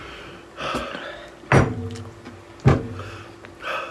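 Two sharp knocks of tableware on a wooden table, about a second apart, each with a short ring.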